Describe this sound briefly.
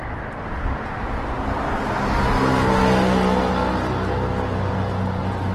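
Cars passing on a city road.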